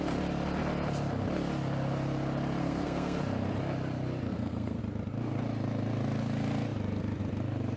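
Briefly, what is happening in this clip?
1988 Honda NX650 Dominator's air-cooled single-cylinder engine through its stock exhaust, under way with the revs rising and falling again and again as the throttle is worked.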